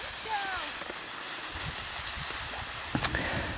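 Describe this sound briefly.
Cross-country skis sliding through classic tracks on packed snow, a steady hiss that swells as the skier comes closer.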